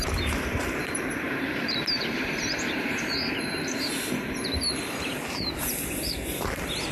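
Sparse, short high-pitched bird chirps over a steady outdoor background rush, with a thump about a third of half a second in and a few knocks near the end.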